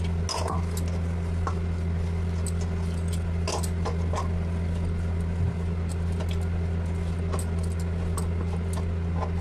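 Hand kneading soft wheat-flour dough in a stainless steel bowl: a few scattered light knocks and clinks against the steel, over a steady low hum.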